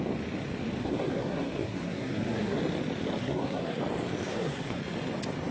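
Wind rushing over the microphone over the steady running of a small motorcycle engine at road speed.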